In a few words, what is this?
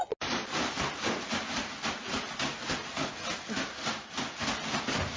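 laughter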